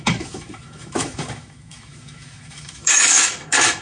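A homemade Rube Goldberg chain reaction: a few light knocks as a swinging plastic water bottle strikes a tennis ball and the ball runs down a wooden ramp, then a rapid clatter of dominoes toppling one after another about three seconds in.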